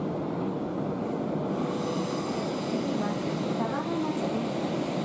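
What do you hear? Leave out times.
Tokyo Metro Ginza Line 1000-series subway car heard from inside the cabin as it pulls out of the station into the tunnel: a steady running rumble.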